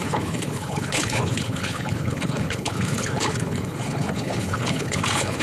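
Fishing net being hauled by hand over the side of a wooden outrigger boat: water trickling and lapping as the wet net comes aboard. A few short knocks or clicks come about half a second in, midway, and near the end.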